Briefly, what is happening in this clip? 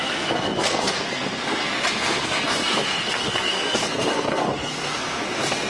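New York City subway train pulling into a station.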